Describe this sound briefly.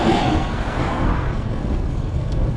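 Steady wind rumble on the microphone of a moving bicycle.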